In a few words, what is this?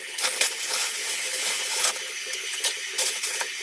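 arc welder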